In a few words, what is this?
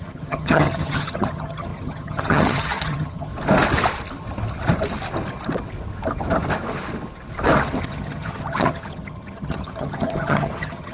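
boat hull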